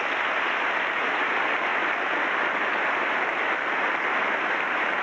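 Members of Congress applauding in a large chamber, a dense, steady clapping that starts abruptly just after a line of the speech ends.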